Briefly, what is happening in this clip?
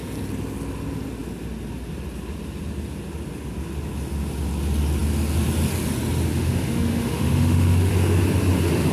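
Heavy diesel trucks driving past one after another on a wet road, engines running low with tyre noise from the wet surface, and motorbikes passing among them.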